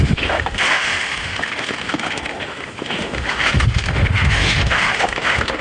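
Heaps of cockle shells clattering as they are handled and sorted by hand, a dense, continuous run of small clicks and rattles.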